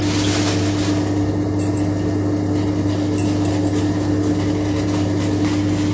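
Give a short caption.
Fresh ginger being grated on a small metal hand grater over a pot of tea water: faint, scattered scraping. A steady low hum runs underneath throughout.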